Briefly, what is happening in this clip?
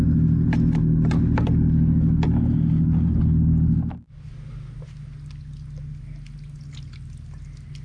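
A loud, steady low hum, with scattered sharp scraping clicks from a knife scaling a fish on a plastic cutting board.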